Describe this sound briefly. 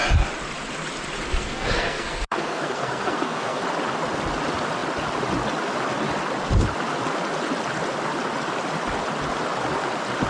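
Shallow creek running over stones, a steady rushing.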